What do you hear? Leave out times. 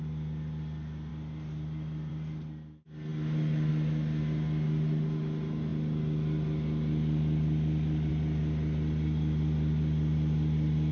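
Kubota BX2660 sub-compact tractor's three-cylinder diesel engine running steadily under working load.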